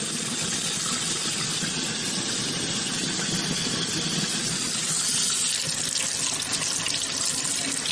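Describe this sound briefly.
Kitchen faucet running steadily into a stainless steel sink, the stream splashing over raw chicken breasts rinsed by hand, its sound shifting as the meat moves under the water.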